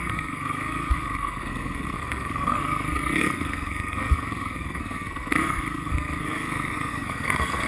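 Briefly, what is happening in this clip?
Off-road dirt bike engine running and revving as the bike rides a rough dirt track, with knocks and rattles from the bumps.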